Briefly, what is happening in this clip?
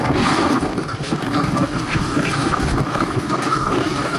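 Water rushing along a sailboat's hull and wind on the microphone, sped up eightfold into a loud, steady, dense rush.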